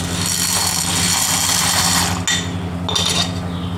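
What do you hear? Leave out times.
Dry macaroni poured from a plastic bag into a steel pot of boiling water.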